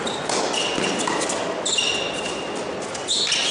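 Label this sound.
tennis ball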